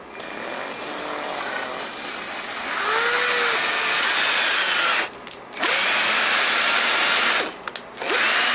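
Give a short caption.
Power drill working into the heel of a figure skate, fixing the loose heel with self-tapping screws.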